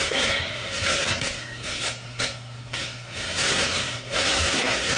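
Plastic bag crinkling and rustling as it is handled, in irregular bursts, with a sharp click about a second in.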